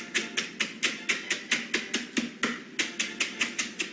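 Rapid, even pounding, about five blows a second, of a utensil crushing dry food into crumbs inside a plastic zip-top bag on a tabletop.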